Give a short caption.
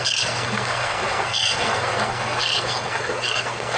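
Pool-side morning ambience.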